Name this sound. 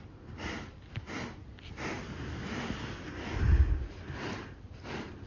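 broom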